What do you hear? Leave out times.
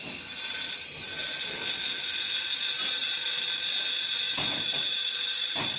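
Loud running workshop machinery, its noise starting and stopping abruptly several times.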